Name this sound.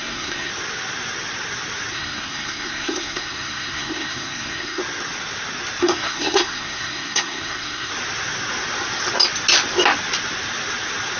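hand tools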